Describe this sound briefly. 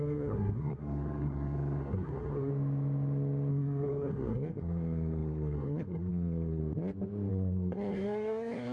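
Supercharged BMW Z4 M Roadster's 3.2-litre straight-six exhaust, running through electric exhaust cutouts set ahead of the mufflers, heard from a camera mounted outside the car while it is driven. The revs rise, hold steady, and dip briefly several times like gear changes.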